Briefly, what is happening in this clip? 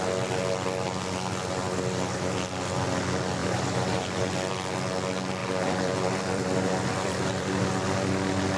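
Hughes 500 helicopter's turbine engine running steadily on the ground, with the main rotor turning, after a cold start. It is an even whine and hum that holds constant pitch.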